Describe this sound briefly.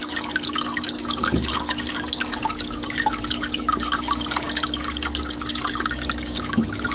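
Water trickling and splashing in a small turtle tank, with scattered small knocks and splashes as a hand reaches into the water to catch a turtle; a steady low hum runs underneath.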